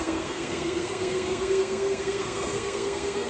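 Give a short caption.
An ex-JR 205 series electric commuter train pulling out and gathering speed, its wheels rumbling on the rails. The motor whine climbs steadily in pitch as it accelerates.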